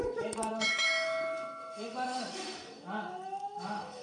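A bell struck once about a second in, ringing for about a second before it fades, with voices around it.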